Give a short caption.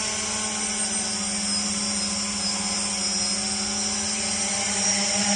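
Tricopter's three electric motors and propellers droning as it lifts off and hovers.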